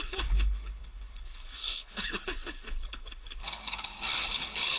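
Dirt bike engine running, with wind rumbling on the microphone.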